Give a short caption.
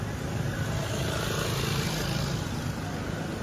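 Steady low rumble of street traffic and road noise, recorded from a moving bicycle.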